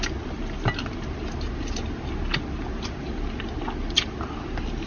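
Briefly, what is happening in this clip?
A person chewing and eating bakso (meatball soup with fried pieces) by hand. A few sharp clicks stand out, about three.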